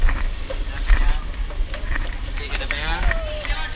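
Footsteps of several people on a hard outdoor staircase, short footfalls about every half second, with a person's voice briefly near the end.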